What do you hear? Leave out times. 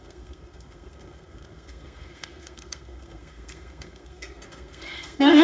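Wood fire crackling in a woodstove: a long run of irregular sharp snaps and pops over a faint steady low hum.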